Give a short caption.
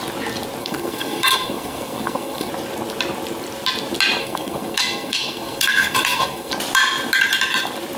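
A fork crushing and stirring roasted cherry tomatoes, garlic and pasta water in a hot ceramic baking dish.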